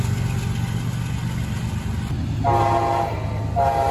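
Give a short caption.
Freight diesel locomotives passing with a steady low rumble, and a multi-note horn blowing several blasts.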